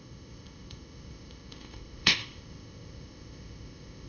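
A few faint clicks at a computer, then one sharper, louder click a little past halfway, over a faint steady hum.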